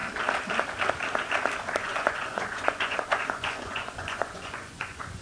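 Audience applauding, a dense patter of hand claps that thins out and stops about five seconds in.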